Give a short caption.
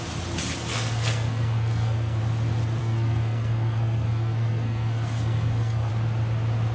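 Clear plastic masking sheeting crinkling as it is handled and cut.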